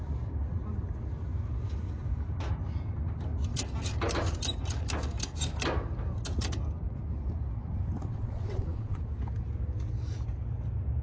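Yellow ratchet tie-down strap being cranked tight: a run of about ten sharp ratchet clicks starting about four seconds in, over a steady low rumble.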